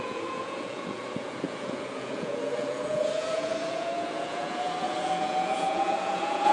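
Great Northern Class 365 electric multiple unit moving along the platform, its traction motors giving a whine that climbs steadily in pitch as it accelerates, over wheel and rail noise. A few light knocks come from the wheels, with a short louder clunk near the end.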